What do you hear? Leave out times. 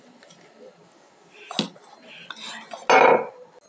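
Metal spoon scraping and knocking against a metal bowl and aluminium pot as chopped onion, coriander and garlic are tipped in: several separate clatters.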